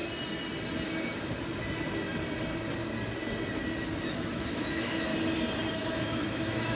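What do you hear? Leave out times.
Double-stack intermodal freight train's well cars rolling steadily past at a grade crossing: continuous wheel rumble and clacking on the rails, with thin steady ringing tones coming and going on top.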